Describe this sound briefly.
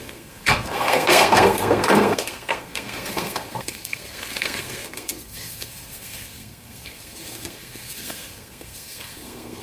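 Plastic-roadbed O-gauge train track sections (Lionel FasTrack) being handled and set down: hollow plastic clacks and knocks, a few of them sharp and loud.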